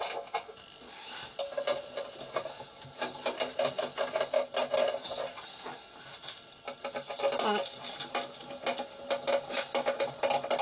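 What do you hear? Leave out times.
Irregular clicks, knocks and clatter of hard plastic and metal as a Pioneer CT-520 cassette deck is handled and moved about for inspection.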